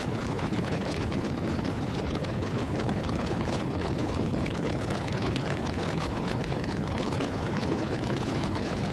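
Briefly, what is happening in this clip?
Onboard sound of an MPX Tucan RC airplane in flight: steady wind rush over the phone's microphone.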